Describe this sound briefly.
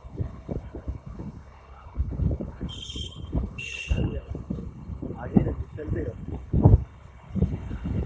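Wind buffeting the microphone in irregular low gusts while riding along a road on an electric bicycle.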